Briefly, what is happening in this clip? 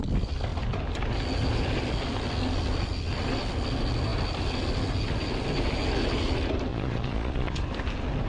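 Wind buffeting the microphone of an action camera on a mountain bike descending a gravel trail, with tyre noise over the gravel.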